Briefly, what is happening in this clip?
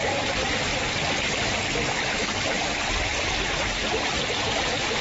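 Fountain water splashing and trickling steadily.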